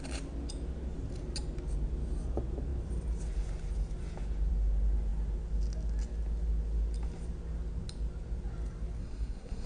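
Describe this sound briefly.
Carving knife cutting into a jelutong block.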